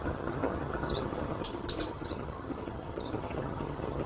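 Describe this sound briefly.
A 120 cm mini roll heat-transfer press running, its heated drum and rollers turning fabric and sublimation paper with a steady mechanical rumble and a faint hum.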